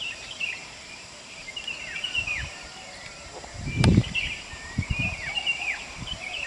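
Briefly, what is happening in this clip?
Night-time outdoor ambience: a steady high insect drone with many short, falling chirps from small animals calling.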